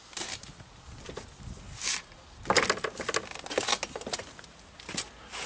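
Singer 306 sewing machine head being tilted back upright onto its base, with a cluster of metal clicks and knocks about three seconds in and a few soft rustles around them.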